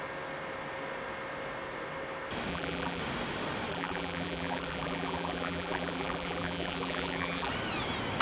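Steady early-morning city street ambience, a low hum of distant traffic, becoming a little louder and brighter about two and a half seconds in. A few faint high gliding whistles come near the end.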